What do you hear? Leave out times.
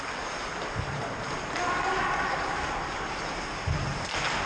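Ice hockey game sounds: skates scraping on the ice, sticks and puck knocking, and players' indistinct shouts.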